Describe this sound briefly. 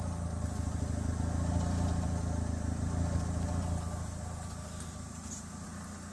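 Exhaust note of a Mitsubishi Lancer C62A's four-cylinder petrol engine idling steadily, heard right at the tailpipe.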